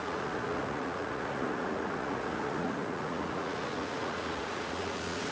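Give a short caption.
Prop agitator motor of a stainless steel jacketed mixing kettle running, a steady hum with a constant hiss.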